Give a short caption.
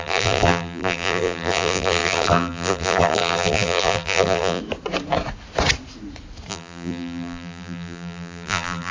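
Thin clear plastic lid of a takeaway food bowl being pried at and pulled off by hand.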